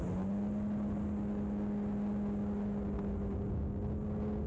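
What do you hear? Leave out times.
Jet ski engine running at high speed over a steady rush of noise.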